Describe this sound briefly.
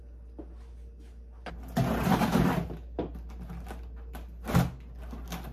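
A cardboard shipping box being handled and its packing tape cut with scissors.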